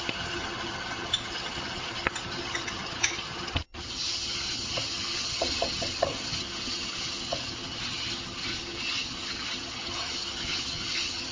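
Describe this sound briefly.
Tomato paste and chopped garlic sizzling in hot oil in a frying pan, with a wooden spoon scraping and stirring against the pan and light crackles throughout.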